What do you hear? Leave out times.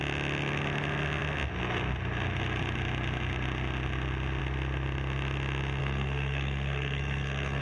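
BMW F650 motorcycle engine running steadily at road speed, with road and wind rush.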